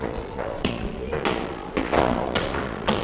Rue Al Imam Assahli, Essaouira, Marokko - Appartement hallway
Essaouira الصويرة, Pachalik dEssaouira باشوية الصويرة, Province Essaouira ⵍⵉⵇⵍⵉⵎ ⵏ ⵚⵡⵉⵔⴰ إقليم الصويرة